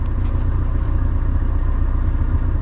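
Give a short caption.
An all-terrain vehicle (karakat) engine running steadily, with four loud sharp knocks.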